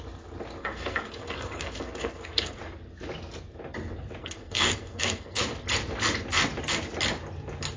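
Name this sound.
hand tool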